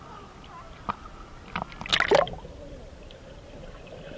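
Swimming-pool water lapping and dripping at the surface against a waterproof camera, with a loud splash a little after two seconds in as the camera goes under.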